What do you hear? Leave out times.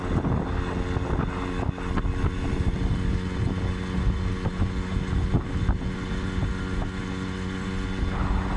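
Jawa Babetta 210 moped's 50 cc two-stroke single-cylinder engine running under way, with wind buffeting the microphone.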